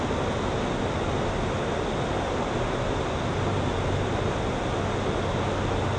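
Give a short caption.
Steady, even outdoor rushing noise with no distinct events.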